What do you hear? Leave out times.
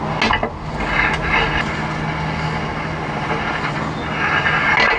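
Arbor press forcing the old front main seal out of a 24-valve Cummins timing cover.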